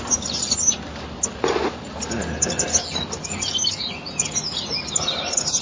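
Cuban grassquits chirping: many short, high chirps and twitters, with one brief thud about one and a half seconds in.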